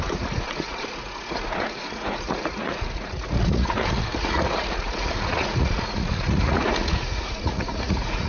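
Mountain bike rolling downhill over loose gravel and rocks: tyres crunching over stones and the bike rattling and clicking over bumps, with a low rumble that grows heavier about three seconds in.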